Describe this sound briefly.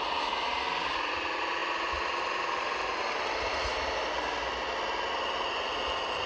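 Scale RC Bobcat skid-steer loader and RC tipper truck at work, giving a steady mechanical whine and hum of small motors and hydraulics that shifts slightly in pitch as the loader digs and lifts its bucket.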